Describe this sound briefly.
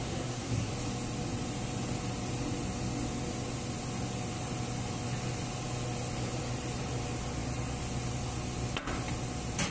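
Steady machinery hum with scattered hollow knocks of sengon logs being unloaded and striking one another.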